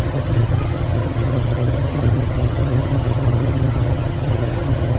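Steady low rumble with a faint even hiss, kitchen background noise with no distinct events.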